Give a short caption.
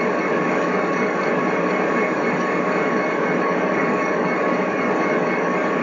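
Train running past, a steady, even rumble and rail noise with a faint constant whine on top.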